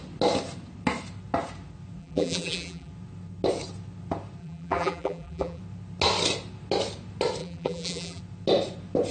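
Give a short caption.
Wooden spatula scraping and knocking against a metal pan as stir-fried vegetables are pushed out into a bowl.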